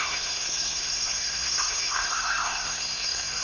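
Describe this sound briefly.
Rainforest ambience: a brook trickling steadily.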